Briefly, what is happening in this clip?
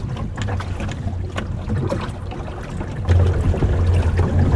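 Water rushing and lapping along the wooden hull of a small open sailing dinghy under way.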